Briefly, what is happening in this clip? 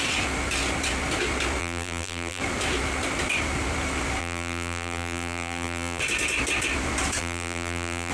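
Steady drone of a commercial kitchen's ventilation and burners, with frequent clinks and scrapes of a metal ladle working a wok.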